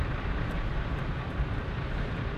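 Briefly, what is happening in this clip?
Steady vehicle and street traffic noise with a constant low rumble.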